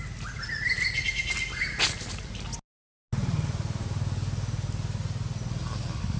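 Outdoor ambience with a low steady rumble underneath. In the first half comes a high, thin call that rises and then holds level for about a second, followed by a sharp click. The sound cuts out completely for a moment just past the middle.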